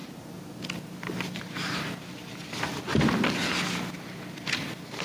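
Rustling and clicking handling noises close to the microphone, with one sharp knock about two and a half seconds in, over a steady low electrical hum.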